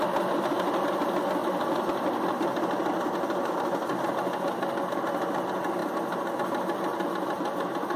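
Parai frame drums struck with sticks in a fast, continuous roll. The strokes run together into a loud, even rattle that does not let up.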